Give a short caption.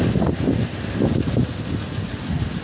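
Low rumble of motor vehicle engines from road traffic, swelling and easing irregularly with several louder surges.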